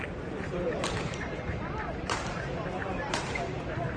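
Badminton rally: three sharp racket strikes on the shuttlecock about a second apart, the middle one loudest, over a murmur of spectators' voices.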